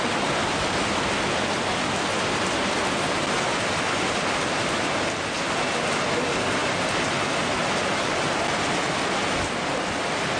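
Heavy rain pouring down steadily on leaves and wet pavement, a loud even hiss that dips briefly twice.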